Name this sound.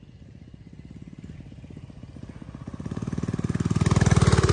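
mini bike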